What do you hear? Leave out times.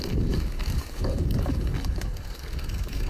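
Cross-country mountain bike riding fast down a dirt forest trail: a steady rumble from the tyres and riding, with frequent sharp knocks and rattles from the bike over bumps.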